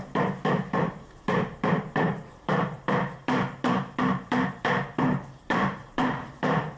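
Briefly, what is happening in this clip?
Rubber mallet wrapped in cloth tapping the wooden panels of a beehive kit to knock the joints home.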